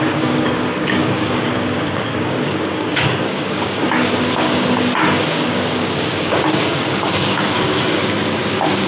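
Freshly chopped onions sizzling in hot oil with spice mix and gram flour in a pan, stirred with a wooden spatula that knocks and scrapes against the pan about ten times.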